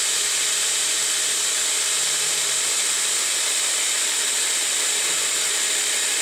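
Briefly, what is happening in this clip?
9x20 CNC benchtop lathe running with a steady hiss from the spray nozzle aimed at the spinning part.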